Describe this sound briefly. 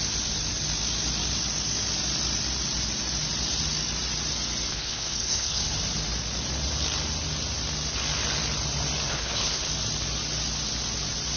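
DeWalt 3800 psi pressure washer blasting concrete through a turbo (rotary) nozzle: a steady hiss of the spinning water jet hitting the surface, with the machine's steady low hum running underneath.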